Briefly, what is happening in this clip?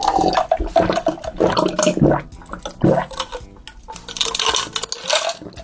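Water being drunk from a plastic bottle in a series of uneven gulps, the water glugging in the bottle.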